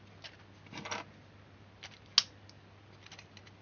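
Plastic Wilko Blox building bricks being handled and pressed onto a model truck cab: scattered light clicks and taps, the loudest a single sharp click a little past the middle.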